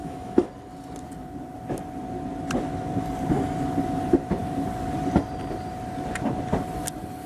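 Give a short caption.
Passenger coach wheels of an accelerating express train rolling over the points and rail joints of a station yard, with many sharp clicks. A steady high whine runs through most of it, heard from an open coach door.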